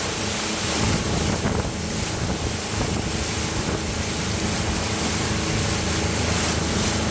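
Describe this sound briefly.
Motorboat engine running at speed, with rushing water and wind buffeting the microphone.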